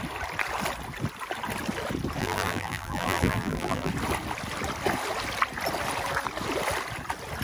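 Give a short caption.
Legs wading through thigh-deep floodwater: a continuous run of sloshing splashes.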